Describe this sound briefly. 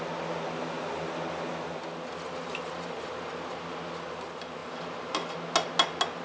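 Window fan running steadily with a low hum.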